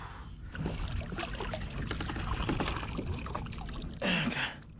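Water splashing and dripping around a kayak, with irregular knocks and clicks against the hull.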